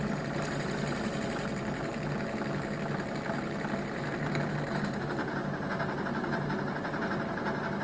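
36-grit bowl grinding disc spinning in a milling machine spindle, grinding the face of a metal block held in a vise: a steady machine run with a grinding hiss that thins out about five and a half seconds in.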